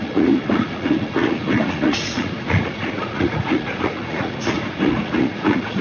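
Bouillon cube wrapping machine running with a steady rhythmic clatter of about three beats a second. Two short hisses come about two and four and a half seconds in.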